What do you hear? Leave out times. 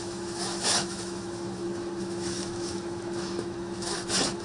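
Bread knife sawing through loaves of bread in short rasping strokes, over a steady machine hum.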